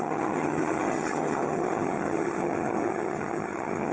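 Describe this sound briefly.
JR Central 313 series electric multiple unit pulling away from a station platform.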